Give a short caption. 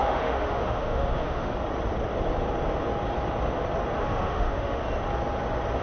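Airliner jet engines running as the aircraft taxis: a steady low rumble with a thin whine that comes and goes.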